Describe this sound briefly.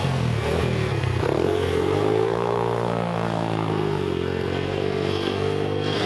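Modified cars driving off one after another, engines revving and accelerating past. The engine pitch climbs and falls again and again as each car pulls away.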